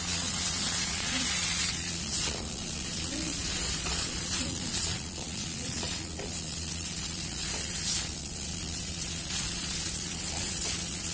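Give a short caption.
Shredded cabbage and carrot sizzling in a hot oiled wok as they are stirred with a wooden spatula.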